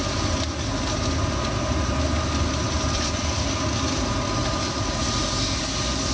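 Steady fan noise: an even hum with a hiss over it that does not change.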